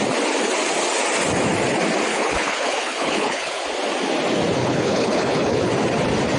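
Ocean surf washing onto a sandy beach, a steady hiss, with wind buffeting the microphone in gusts from about one and a half seconds in.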